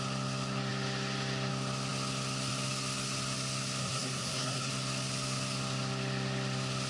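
A 9.9 hp outboard motor drones steadily at an even, unchanging pitch, driving a heavily loaded PVC inflatable boat on the plane, with a constant hiss of rushing water and air over it.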